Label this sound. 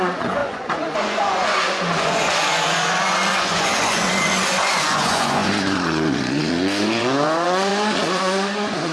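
rally car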